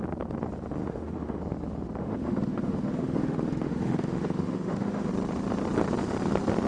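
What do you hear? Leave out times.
Honda Shadow Spirit VT1100C motorcycle's 1,099 cc V-twin engine running at road speed, with wind noise on the microphone.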